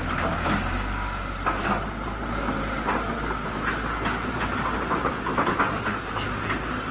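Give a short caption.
Diesel engines of a loaded Mitsubishi Canter truck and a hydraulic excavator running steadily under load as the excavator bucket pushes the truck up a grade it cannot climb on its own.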